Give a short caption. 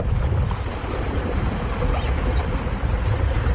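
Wind buffeting the microphone over water rushing past a WASZP foiling dinghy, a steady loud rumble and hiss.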